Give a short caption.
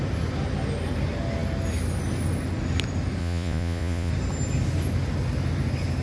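Steady low rumble of city traffic.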